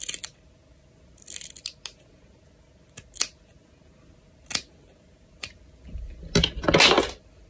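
Hair-cutting scissors snipping through a lock of hair, several short separate cuts, then a louder rustle of hair being handled near the end.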